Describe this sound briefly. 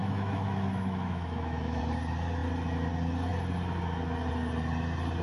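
Caterpillar D6R XL bulldozer's diesel engine running hard as the dozer pushes earth, a steady low drone.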